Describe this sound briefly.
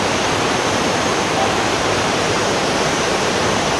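Waterfall rushing steadily.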